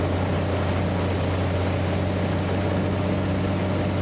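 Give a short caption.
A 24-valve VP44 Cummins turbo-diesel inline-six pulling a truck down the road, with a stock-size exhaust, aftermarket muffler and turndown, and an HY35 turbo with its silencer ring removed, heard from inside the cab.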